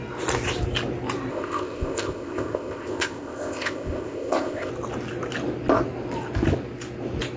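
Wet chewing and mouth clicks of a person eating crispy pata (deep-fried pork knuckle) by hand, with two louder clicks about four and a half and six seconds in.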